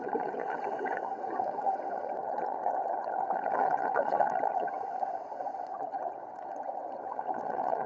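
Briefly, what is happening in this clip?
Muffled gurgling of a scuba diver's exhaled regulator bubbles, heard underwater through a camera housing.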